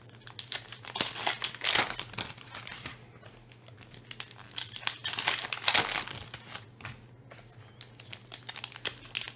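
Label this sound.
card pack wrapper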